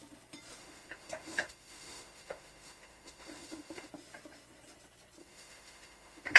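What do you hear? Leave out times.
Scattered metallic clinks and knocks as a small mower wheel and its tire are worked by hand on a mini tire changer.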